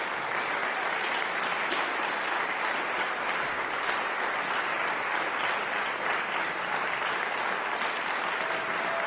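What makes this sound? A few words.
audience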